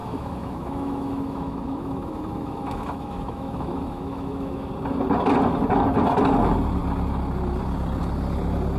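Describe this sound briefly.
Diesel engines of a Sumitomo excavator and a light dump truck running steadily while the excavator loads clay into the truck.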